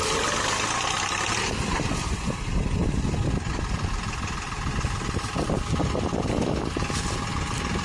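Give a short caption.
Deutz-Fahr Agrolux 50 tractor's diesel engine running under load while pulling a disc plough through dry soil.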